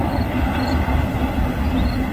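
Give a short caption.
Distant ChME3 shunting diesel locomotive, its six-cylinder diesel engine running with a steady low rumble as it draws a short rake of wagons.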